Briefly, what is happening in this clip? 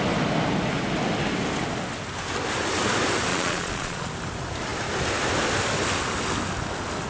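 Wind buffeting the microphone and surf washing on the shore.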